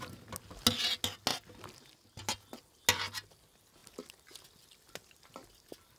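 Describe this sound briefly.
Metal tray and utensils clinking and knocking against a wok as mushrooms are tipped in to blanch in hot water.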